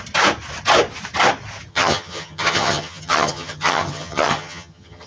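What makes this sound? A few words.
scraping tool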